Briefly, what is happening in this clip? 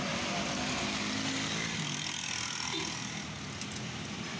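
Motor vehicle engine running steadily, heard from aboard while riding through street traffic, with passing traffic noise.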